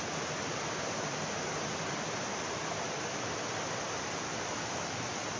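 Mountain stream rushing over rocks: a steady, even hiss of running water.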